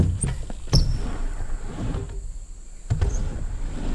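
BMX bike rolling and hopping on a ramp deck: tyres rumbling over the surface with scattered knocks and clatters from the wheels and frame landing. A faint steady insect drone runs underneath.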